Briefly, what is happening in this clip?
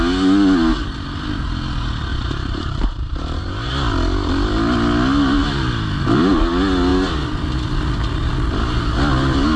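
KTM SX-F single-cylinder four-stroke motocross bike engine revving up and falling back over and over as the throttle is opened and closed on the track, heard close from the onboard camera with a low wind rumble.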